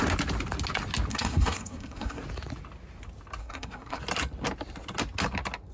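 Scrabbling and clattering knocks as a small dog on a leash climbs into the back of a car, then a handful of sharp clicks and rattles from the wire door of a plastic pet carrier, loudest near the end.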